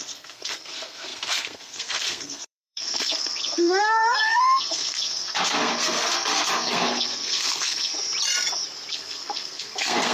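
A chicken gives a short call of about four quick rising notes, a little over three seconds in, over a steady high-pitched hum. Scraping and rustling noise follows, with a louder stretch near the end.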